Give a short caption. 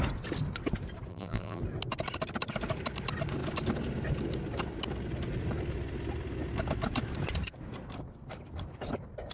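Scattered light clicks and metal clinks of tools and parts being handled during work on a car's anti-roll bar drop link.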